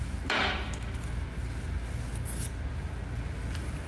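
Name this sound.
knock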